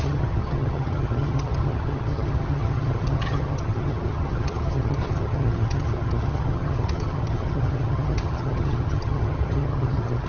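Metal circular knitting needles clicking lightly against each other while a row is purled: small irregular ticks, several a second, over a steady low hum.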